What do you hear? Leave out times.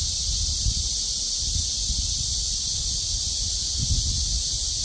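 Cicada chorus.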